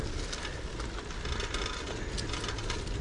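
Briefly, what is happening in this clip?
Trek FX2 hybrid bicycle being ridden on a rough dirt trail: tyres rolling over bumpy ground with frequent short rattles and clicks from the bike, over a steady low rumble.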